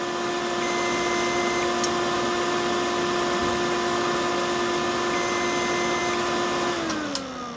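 Desktop PC's cooling fans running with a steady hum. Twice, about four seconds apart, a long high beep from the motherboard speaker sounds: a POST error beep code. About seven seconds in the power cuts and the fans spin down, their hum falling in pitch.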